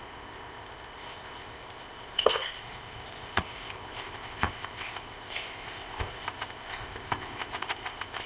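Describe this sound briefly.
Meatloaf mixture being kneaded by hand in a stainless steel bowl: scattered clinks and knocks of the metal bowl on the table.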